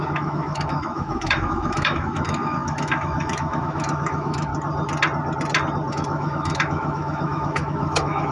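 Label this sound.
metal tools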